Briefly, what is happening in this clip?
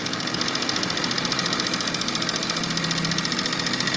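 Household sewing machine running steadily at speed, stitching free-motion machine embroidery.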